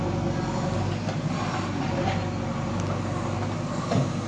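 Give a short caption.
JCB 3DX backhoe loader's diesel engine running under working load as the backhoe digs.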